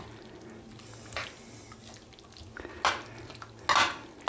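Fingers picking at hot braised cabbage in a metal roasting tin: mostly quiet, with a few short, sharp clicks and smacks in the second half.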